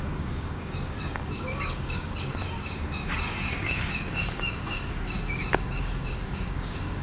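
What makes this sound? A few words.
bird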